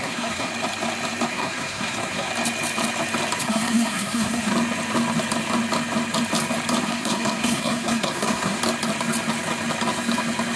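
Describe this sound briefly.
Electric meat grinder motor running steadily while crunching dry instant noodle blocks, with a dense crackle of snapping noodles.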